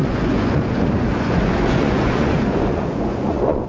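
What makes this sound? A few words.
wind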